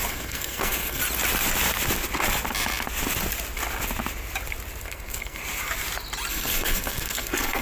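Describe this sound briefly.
ICE recumbent trike rolling down a steep rocky dirt trail: tyres crunching over stones and leaf litter, with irregular knocks and rattles from the frame.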